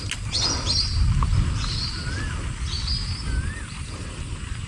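Birds calling: scattered short high chirps, and in the middle two brief wavering whistles about a second apart, over a steady low rumble. A single sharp click sounds just after the start.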